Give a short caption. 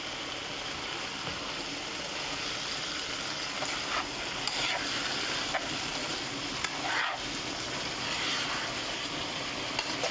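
Small fish frying with tomato and vegetables in a stainless steel pan: a steady sizzle while a spatula stirs and scrapes through the food, with occasional clicks of the spatula against the pan.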